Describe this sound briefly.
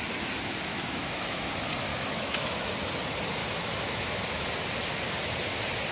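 Kundalika river rushing over rocky rapids, a steady, even sound of running water.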